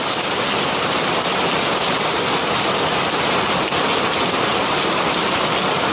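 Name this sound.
rain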